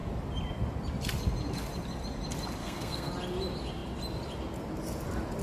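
Steady low outdoor background noise in the open air, with faint short bird chirps and a few light clicks, the sharpest about a second in.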